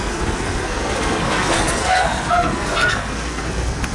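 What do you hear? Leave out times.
Heavy diesel tractor-trailers passing close by: engine rumble and tyre noise.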